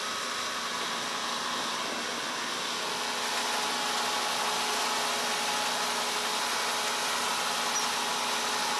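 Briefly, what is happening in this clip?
Crawler rice combine harvester with its engine running steadily, growing louder as it drives closer.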